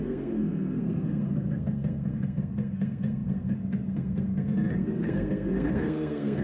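Yamaha RX100's 98 cc two-stroke single-cylinder engine running through a silencer whose baffle tube has been cut down and extended with welded pipe for a louder exhaust note. A rapid crackle of pops comes from the exhaust in the middle.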